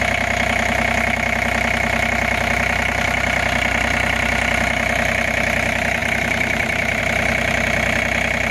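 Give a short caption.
Komatsu PC30-5 mini excavator's diesel engine idling steadily, heard close up with the engine cover open.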